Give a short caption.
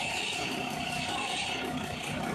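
Nissan PK215 truck's diesel engine idling steadily.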